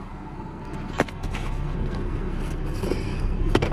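Steady low rumble of a car heard from inside the cabin, growing a little louder after the first second. A sharp click about a second in and a short tick near the end.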